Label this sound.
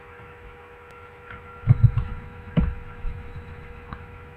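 electrical hum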